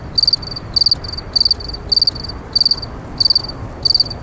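A cricket chirping, about two high-pitched chirps a second, each chirp a quick run of pulses, over a faint steady background hiss.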